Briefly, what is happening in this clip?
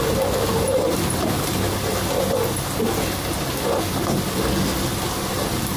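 Sliced onions frying in oil in a pot, stirred with a plastic slotted spoon that scrapes and clicks against the bottom and sides, over a light sizzle.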